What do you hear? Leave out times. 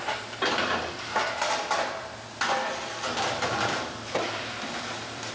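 Irregular metal clanks and scrapes of steel fender channel against a rotary compression bending machine as parts are loaded and bent, over the machine's steady low hum.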